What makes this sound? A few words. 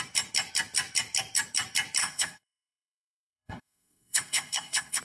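ticking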